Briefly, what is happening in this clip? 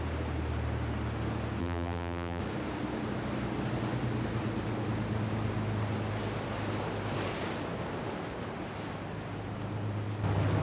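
Sportfishing boats' inboard engines running steadily under a rush of wake, surf and wind on the microphone.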